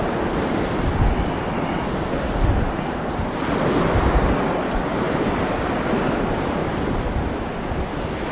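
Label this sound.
ocean waves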